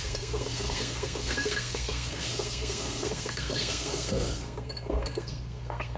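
Small clinks and taps of kittens digging for treats in the clear cups of a cat puzzle feeder. The clatter thins out about four and a half seconds in, apart from a couple of louder knocks.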